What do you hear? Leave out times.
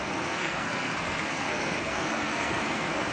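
F-35B jet engine and lift fan in a vertical-landing hover.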